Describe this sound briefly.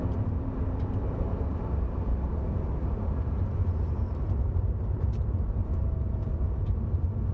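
Porsche sports car driven hard on a race track, heard inside the cabin: a loud, steady rumble of engine, tyres and wind.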